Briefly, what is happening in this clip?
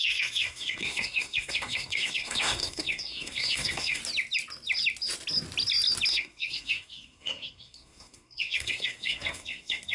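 Birds chirping rapidly and without pause, high-pitched.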